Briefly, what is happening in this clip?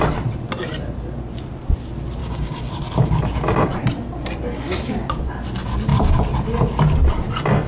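Knife slicing through grilled turkey breast on a wooden cutting board: faint scraping strokes with scattered sharp clicks of the knife and carving fork against the board.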